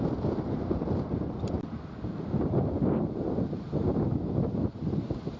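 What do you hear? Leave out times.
Strong wind buffeting the camera microphone: a loud, uneven rumble that rises and falls with the gusts.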